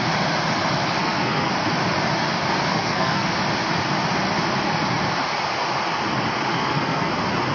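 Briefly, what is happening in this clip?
Water rushing steadily over a concrete weir spillway and churning in the pool below, a loud unbroken noise.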